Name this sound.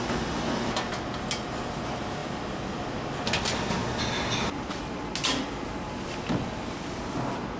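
electric drill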